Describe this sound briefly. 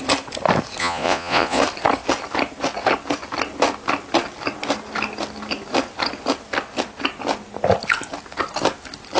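Close-miked chewing of a mouthful of boiled pork (bossam) and napa cabbage kimchi: crunching and biting in quick, irregular clicks that go on throughout.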